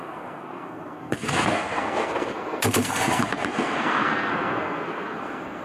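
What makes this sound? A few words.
machine gun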